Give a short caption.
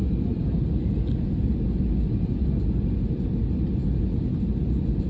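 Jet airliner cabin noise in flight: a steady low rumble of engines and airflow heard inside the cabin from a window seat over the wing, holding an even level throughout.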